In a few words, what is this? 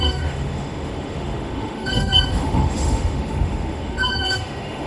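tram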